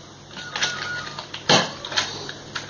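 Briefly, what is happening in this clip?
Crayons clicking and rattling against a crayon cup and a plastic table as they are handled, in scattered taps.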